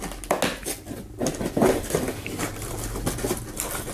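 A cardboard advent calendar door being pressed in and torn open by hand, giving a run of sharp clicks and crinkling cardboard.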